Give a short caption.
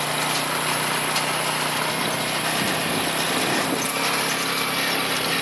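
Small engine of a three-wheeled motor scooter running steadily while riding, under a dense, even hiss.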